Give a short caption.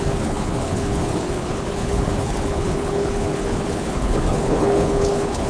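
Heavy steady rain with a long rolling rumble of thunder.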